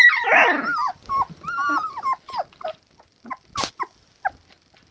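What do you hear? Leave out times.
Young puppies whining and yelping: many short, high squeals that rise and fall, one after another.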